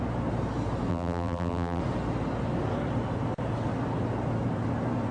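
Steady low rumble with hiss, unbroken except for a split-second dropout about three and a half seconds in.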